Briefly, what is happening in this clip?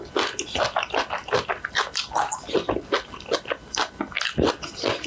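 Close-miked eating sounds.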